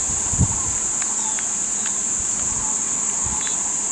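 Steady high-pitched drone of insects in the forest, with a single low thump about half a second in and a few faint short chirps.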